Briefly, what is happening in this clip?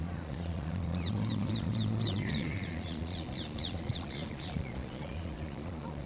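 Birds calling over wind rumble on the microphone.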